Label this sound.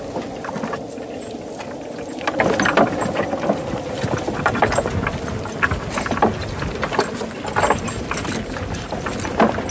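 horse and cart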